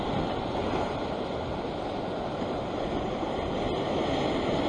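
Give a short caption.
Ocean surf breaking and washing over a rock ledge.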